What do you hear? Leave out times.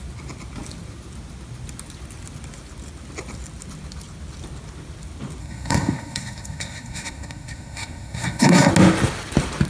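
Pet hedgehog chewing a crunchy dubia roach held in metal tweezers.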